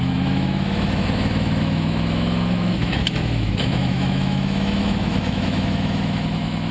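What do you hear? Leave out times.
Race car engine heard from inside the cockpit, accelerating hard through the gears, its pitch climbing and dropping back at each upshift.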